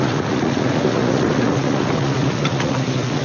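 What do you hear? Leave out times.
Fishing trawler's engine running with a steady low hum under a constant hiss of rain.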